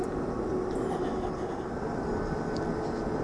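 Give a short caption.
Steady wind and tyre noise from a Zero SR electric motorcycle being ridden, with a faint thin whine from its electric drive that changes pitch a couple of times.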